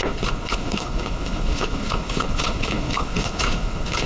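A deck of tarot cards being shuffled in the hands: a quick, irregular run of light card clicks and flicks.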